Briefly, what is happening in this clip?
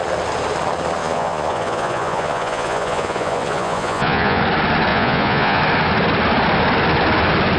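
UH-60 Black Hawk helicopter's twin turboshaft engines and rotors running without a break.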